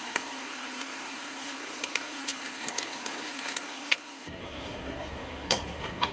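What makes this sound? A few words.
welder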